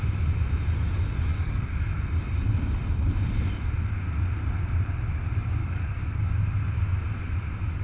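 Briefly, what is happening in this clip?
Wind rushing over the camera microphone in paraglider flight.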